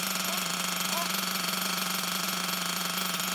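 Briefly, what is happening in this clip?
Nitro glow engine of a Kyosho Inferno Neo ST 3.0 RC truggy idling with the glow plug igniter still on.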